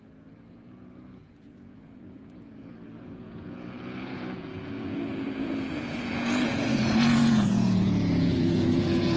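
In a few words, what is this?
dune buggy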